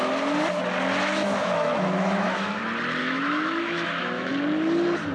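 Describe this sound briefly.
Nissan 200SX S13 drift car with a swapped twin-turbo VR38DETT V6 from the R35 GT-R, revving up and down again and again while drifting, its rear tyres screeching and smoking.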